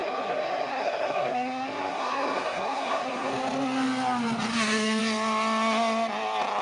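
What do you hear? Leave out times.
Race car engines revving hard at high rpm. The pitch climbs and drops again several times as the cars change gear.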